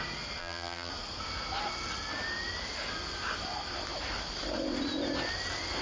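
Savanna wildlife ambience: a steady high insect drone, scattered bird chirps and short rising whistles, and a low cooing call about four seconds in.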